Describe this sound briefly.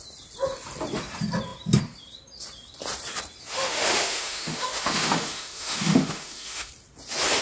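Dry fallen leaves scraped by a rake.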